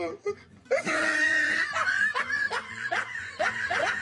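A person laughing, breaking out about a second in with a high squeal and then running on in rapid giggles.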